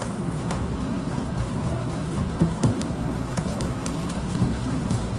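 A utensil clicking against a mixing bowl as runny cake batter is stirred by hand: many quick, irregular light taps over a low hum.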